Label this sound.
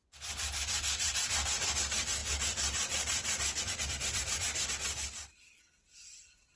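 sandpaper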